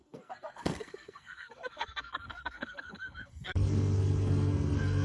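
A thump about a second in, followed by a person's voice in quick repeated cries. Near the end, the loudest part: a motorboat's engine running steadily with wind and water rushing past, starting suddenly.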